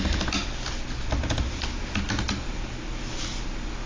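Typing on a computer keyboard: a scattered handful of faint keystrokes, most of them in the first two and a half seconds.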